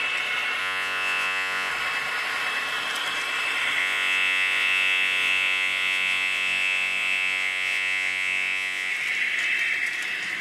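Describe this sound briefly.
Model train locomotives running on the layout's track: a steady whir of small electric motors and wheels on rail with a thin, high, steady whine.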